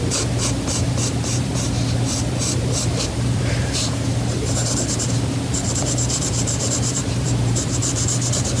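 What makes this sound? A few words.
pencil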